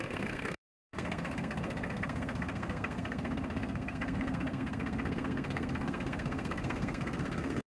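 Escorts 435 tractor's diesel engine running steadily under load, with an even, rapid firing beat. The sound drops out completely for a moment about half a second in and again just before the end.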